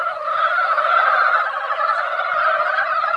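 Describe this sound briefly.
Breeding chorus of many Korean brown frogs calling together in a pond, a dense, steady clamour of overlapping croaking calls with no break.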